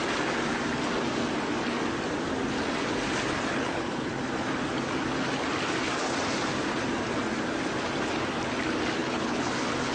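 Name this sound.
ocean waves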